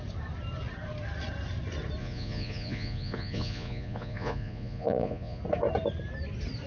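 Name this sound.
rooster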